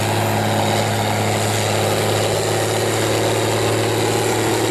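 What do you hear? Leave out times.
John Deere farm tractor's diesel engine working hard at full throttle, pulling a weight-transfer sled.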